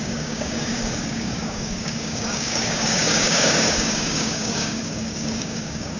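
Beach wind and surf noise, swelling to a peak about halfway through and easing again. A faint steady low hum runs underneath.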